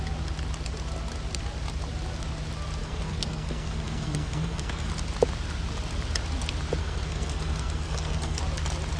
berlin, lohmühlenufer: abfallbehälter - the city, the country & me: wastebasket
rain drops falling down on the waste beside a wastebasket
the city, the country & me: june 14, 2008